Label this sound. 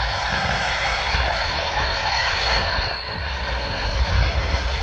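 steam locomotive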